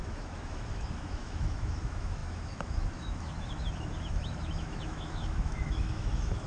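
Wind buffeting the microphone with an uneven low rumble. A small bird chirps a quick run of short high notes about three to five seconds in.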